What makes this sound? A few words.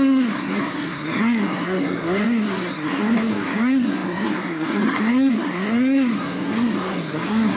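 snowmobile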